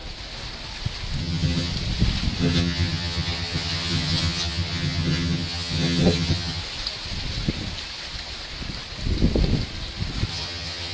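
Wind buffeting the microphone in irregular low rumbling gusts, loudest around the middle, with faint scraping of a small hand trowel digging in garden soil.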